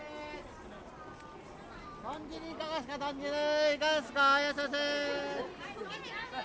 yatais@Meiji Shrine
A yatai is a small, mobile food stall in Japan.